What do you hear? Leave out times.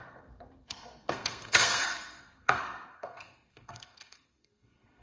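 Hands working on a DeWalt DW717 miter saw's belt drive make a string of knocks, clicks and clunks on its housing.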